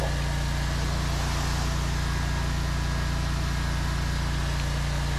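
High-pressure drain jetter's engine running steadily while the jetter hose works in the stormwater pipe.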